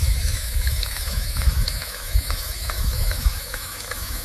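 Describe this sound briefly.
Aerosol spray-paint can spraying in a long steady hiss.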